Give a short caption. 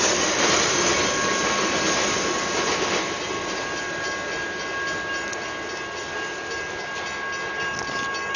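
A loaded coal train of hopper cars rolling past, its wheels clattering on the rails in a steady rumble.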